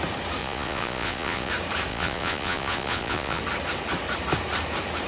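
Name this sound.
paintbrush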